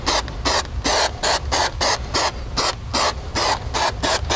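Aerosol can of spray adhesive hissing in quick short bursts, about four a second.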